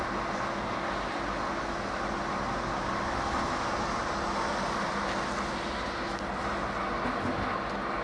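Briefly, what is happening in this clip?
Steady mechanical hum from a running motor or fan, several even tones over a constant rushing noise.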